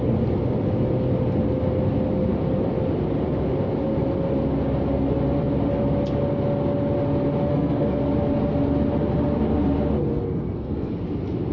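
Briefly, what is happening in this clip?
Scania G460 truck heard from inside the cab while driving on a wet road: steady engine and tyre noise, with a whine that slowly rises in pitch as the truck gathers speed.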